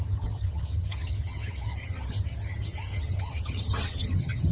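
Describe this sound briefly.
Steady high-pitched insect chorus from the swamp grass, with scattered light ticks and clicks.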